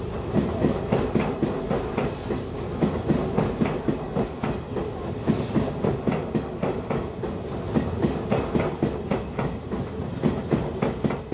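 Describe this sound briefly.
Electric commuter train running past on the tracks.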